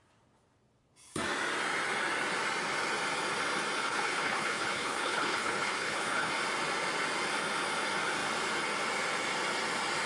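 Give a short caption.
Handheld gas soldering torch burning on a copper pipe joint.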